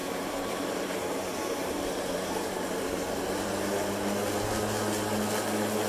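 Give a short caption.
Kobalt 80V cordless electric lawn mower running while cutting grass: an even, steady hum of the motor and spinning blade.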